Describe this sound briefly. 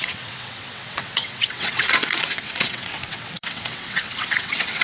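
Kitchen scissors snipping through raw blue crab shells, with irregular sharp clicks and clinks of shell against metal bowls, and water sloshing as the crab pieces are washed by hand.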